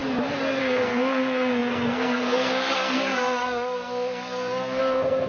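Renault Clio R3 rally car's engine running hard under full throttle, holding a steady note as the car passes and climbs away. The sound breaks off sharply near the end, and a similar steady engine note follows.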